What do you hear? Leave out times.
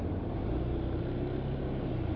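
Motorcycle engine running steadily at low revs while riding through a shallow, rocky stream crossing, over a continuous rush of wind and water.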